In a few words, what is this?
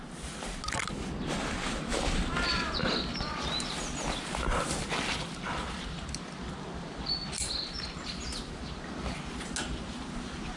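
pruning shears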